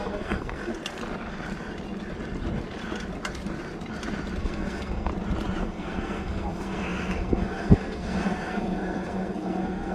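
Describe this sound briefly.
2020 Specialized Fuse 27.5+ mountain bike ridden along a dirt trail: its tyres rolling with a steady hum, and scattered clicks and knocks over the ride. The drivetrain sounds bad from a damaged rear derailleur.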